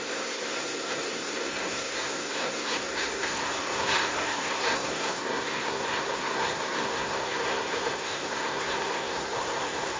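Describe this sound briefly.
Airbrush spraying grey paint through a stencil onto a model.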